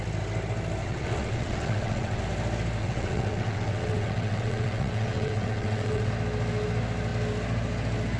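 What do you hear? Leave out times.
Old tractor's engine running steadily while the tractor drives along the road, a low, even drone.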